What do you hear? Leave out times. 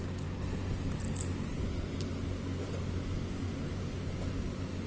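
A steady low mechanical hum, like a fan or other room machinery running.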